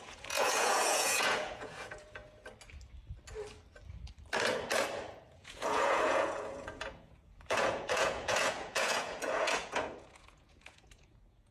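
Manual rail tile cutter's scoring wheel scraping along a porcelain tile in two long rasping passes, followed by a series of sharp clicks and knocks as the scored tile is snapped on the cutter.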